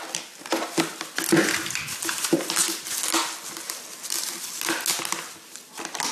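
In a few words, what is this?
plastic packaging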